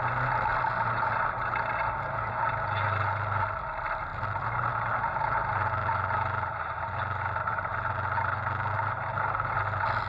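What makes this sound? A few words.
vehicle engine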